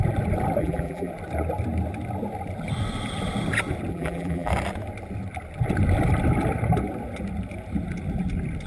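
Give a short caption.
Scuba diver's regulator breathing heard underwater through a camera housing.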